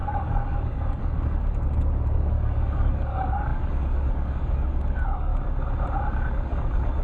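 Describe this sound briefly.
Cessna 172's engine and propeller droning steadily at reduced power, heard from inside the cockpit during landing.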